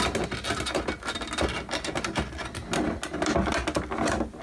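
Hard clear plastic card holder clicking and crackling as fingers pry at it to free a stuck card, a run of irregular small clicks with one sharper snap near the end.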